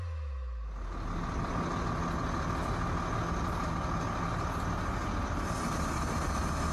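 Truck-mounted crane's diesel engine running steadily under load, with a constant low hum and a steady high whine, as the crane lifts the boat on slings.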